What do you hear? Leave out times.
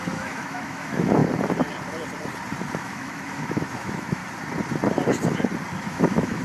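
Engines of heavy construction machinery running steadily, with people talking indistinctly over them in bursts.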